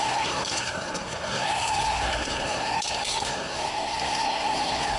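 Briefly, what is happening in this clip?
Small electric motor and gears of a small-scale RC crawler whining as it is driven.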